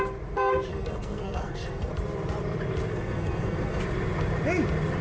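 Car horn sounded twice in quick succession, two short toots, followed by the steady low running of a car's engine as it pulls up.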